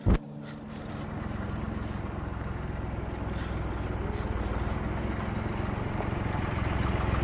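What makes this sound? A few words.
engine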